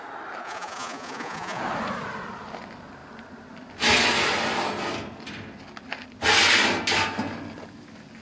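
Stainless steel slide-out water pan in a cabinet smoker being slid along its metal runners: two loud scraping slides of about a second each, the first about halfway through and the second two seconds later, after a softer rustle.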